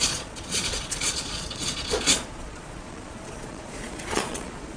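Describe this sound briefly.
Handling noise from a model airplane's tail being worked close to the microphone.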